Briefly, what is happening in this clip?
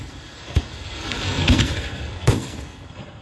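Aerial fireworks shells bursting in a run of sharp bangs, about seven of them at uneven spacing.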